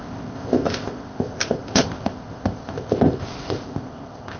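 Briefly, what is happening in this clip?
LEGO bricks clicking and tapping as they are pressed together by hand.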